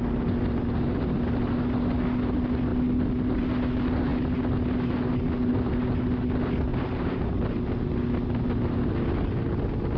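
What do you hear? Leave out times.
MV Agusta Dragster RR's three-cylinder engine running at a steady cruise, with wind rushing over the microphone.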